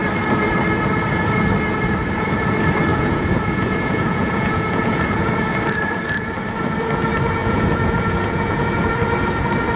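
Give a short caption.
Bicycle riding along a trail: a steady whine that drifts slowly in pitch over an even rush of wind and road noise.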